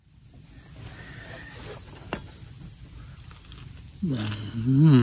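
Crickets chirping steadily, with one sharp click about halfway. Then, in the last second or so, a man lets out a long, low 'mmm' with his mouth full while eating.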